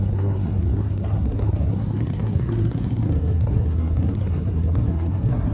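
2007 Harley-Davidson FXDC Dyna's Twin Cam 96 V-twin running at a steady cruise, with wind rushing over the microphone.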